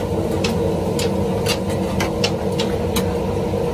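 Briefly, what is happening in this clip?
A steady engine hum.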